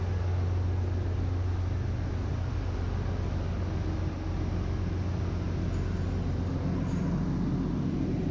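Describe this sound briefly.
Steady drone of running ship's engine-room machinery, a deep constant hum heard from inside the stopped main engine's crankcase.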